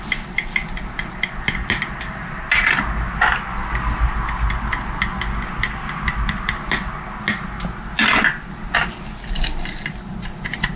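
Light clicks and taps of small spice cups and a fork against a glass mixing bowl as ground spices are tipped in, with a few louder taps about two and a half seconds in and again near eight and a half.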